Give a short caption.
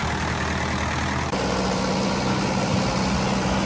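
Farm tractor's diesel engine running steadily under load in deep mud, with the engine note changing abruptly several times.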